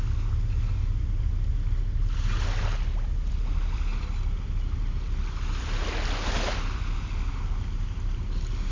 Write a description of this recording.
Recorded using a pair of DPA 4060s and Earthling Designs custom preamps into an H6 Handy Recorder